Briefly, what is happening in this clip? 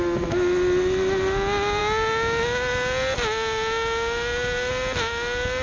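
Yamaha YZF-R6's 600 cc inline-four engine run high in the revs under race throttle. Its pitch swells and sags through the corners, with several brief dips. Wind rushes over the bike-mounted microphone.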